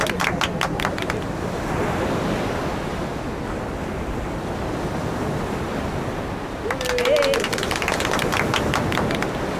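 Hand clapping in two bursts: one for about a second and a half at the start, another for about two seconds starting about six and a half seconds in. Between them is a steady hiss of room noise.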